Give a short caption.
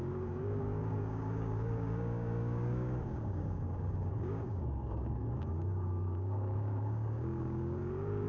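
Dirt late model race car's V8 engine heard from inside the cockpit, its revs climbing and dropping back in repeated swells as the throttle is worked, over a steady low drone.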